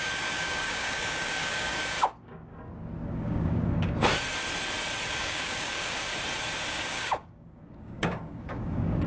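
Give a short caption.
Power tool spinning off the two 10 mm nuts holding a 150cc go-kart engine's intake manifold.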